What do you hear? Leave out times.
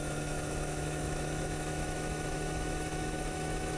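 Kawasaki Z900RS's 948 cc inline-four on its stock full exhaust system, running steadily at highway cruising speed over a low rush of wind.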